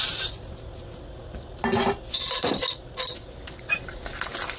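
Hard, dry fryum pellets clattering into a wok of hot oil in a few quick drops, about two to four seconds in. Near the end the oil starts to sizzle around them as they begin to fry.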